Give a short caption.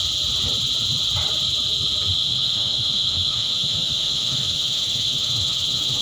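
A chorus of cicadas singing: one loud, steady, high-pitched drone that never breaks.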